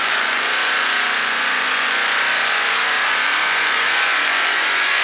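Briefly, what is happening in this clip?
Turbocharged race engine running with a rapid, choppy low beat.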